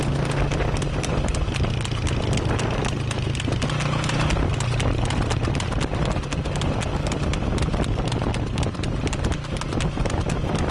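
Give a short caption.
A cart horse's hooves clip-clopping rapidly on an asphalt road at a fast trot, with a steady low hum underneath.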